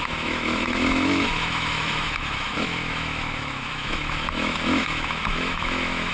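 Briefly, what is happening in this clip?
Dirt bike engine heard from the bike being ridden, revving up and easing off again and again as it accelerates through the gears, with scattered knocks and rattles over the rough trail.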